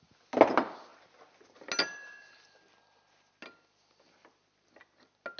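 A hammer striking the steel drive axle and sprocket hub of a vintage Ski-Doo Elan clamped in a bench vise. Two hard metal blows come about a second apart, the second leaving a short ring. A light tap and a quick run of three small clinks follow near the end.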